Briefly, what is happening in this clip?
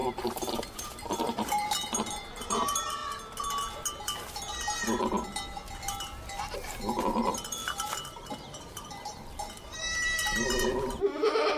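Goats bleating several times.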